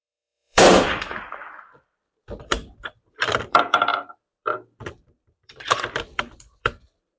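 A single .308 Winchester rifle shot about half a second in, loud and echoing as it dies away. A series of short metallic clicks and clacks follows as the bolt is worked to eject the spent case and chamber the next round.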